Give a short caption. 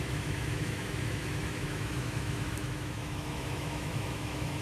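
Steady mechanical fan hum with a low drone and one constant pitched tone.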